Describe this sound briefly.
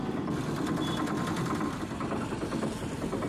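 Auto-rickshaw's small engine running.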